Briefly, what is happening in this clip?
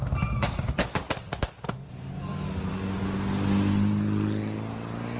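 Cars driving past one after another, engines revving up and easing off as each goes by.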